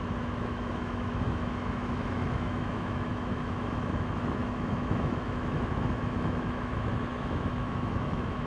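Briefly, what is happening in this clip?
BMW GS motorcycle's boxer-twin engine running at a steady motorway cruise, heard from the rider's seat together with road and wind noise.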